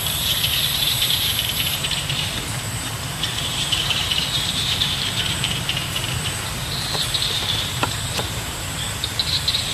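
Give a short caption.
Outdoor forest ambience.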